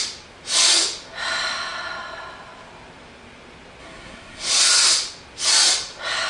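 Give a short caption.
A person doing two rounds of the physiological sigh (cyclic sighing).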